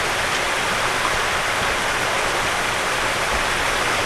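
Steady rushing of a stream's flowing water, an even hiss-like wash with no breaks.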